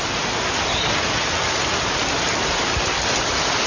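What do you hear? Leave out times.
Steady heavy rain falling on trees and a wooden deck, an even hiss throughout. A few short low thumps break through.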